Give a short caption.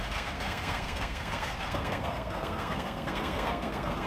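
Steady street traffic noise, with indistinct voices mixed into it.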